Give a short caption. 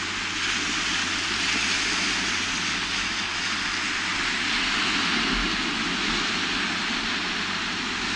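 Ocean surf washing over a rocky shore: a steady rushing hiss that swells and eases slowly.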